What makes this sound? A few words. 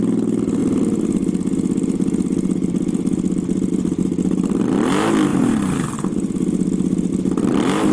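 motorcycle exhaust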